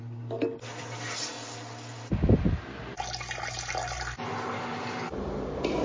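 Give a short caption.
A run of short cut-together clips of plumbing sounds.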